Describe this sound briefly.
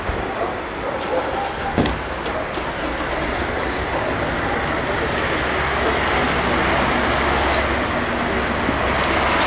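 Boeing 777 jet engines running at taxi power, a steady distant rush with wind buffeting the microphone.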